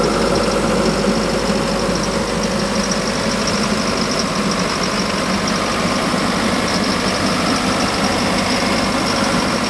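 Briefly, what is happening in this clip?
Portable air compressor's John Deere four-cylinder diesel engine idling steadily.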